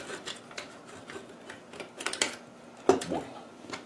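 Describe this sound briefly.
Circuit boards and the monitor's sheet-metal chassis being handled and fitted together: irregular light clicks, taps and small metallic clatter.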